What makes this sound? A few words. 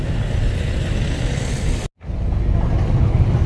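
ambient noise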